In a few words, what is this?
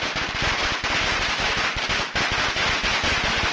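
firecracker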